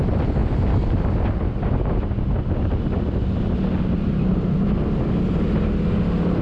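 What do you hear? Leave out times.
Steady wind buffeting a GoPro's microphone on a moving motorcycle, over engine and road noise.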